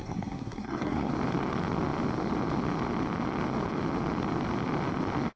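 Bunsen burner with its air hole open, running a roaring blue flame: a steady rushing noise that grows louder about half a second in and drops out for an instant near the end.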